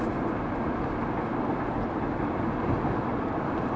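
Steady road and engine noise inside the cabin of a Ford Panther-platform sedan cruising at a held 42 mph.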